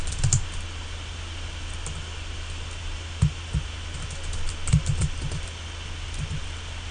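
Computer keyboard typing: scattered keystrokes, with a quick run of several keys about four and a half seconds in. A steady low hum sits underneath.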